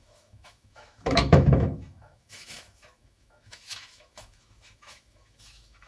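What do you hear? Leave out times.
Kitchen handling noises at a gas stove: a handful of separate knocks of a metal wok on the burner grate.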